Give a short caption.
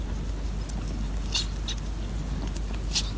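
A ferret licking and eating cream and Christmas pudding from a ceramic bowl.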